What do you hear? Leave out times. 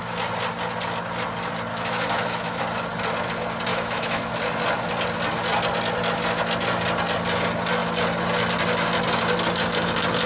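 A tractor engine running steadily under load while the tractor-mounted Raptor 180 implement works through tomato vines, with constant clattering and rattling of plant material and debris in the machine.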